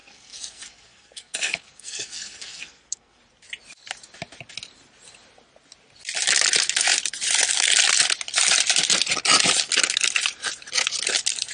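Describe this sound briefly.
A few faint clicks and scrapes of a spoon in a plastic yogurt cup.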